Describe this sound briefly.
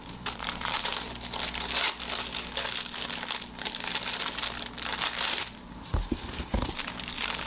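Irregular scraping, crunching and crackling of food-preparation handling at a snack shop's counter.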